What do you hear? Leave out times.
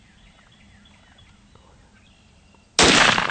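Wild turkeys calling: a gobble.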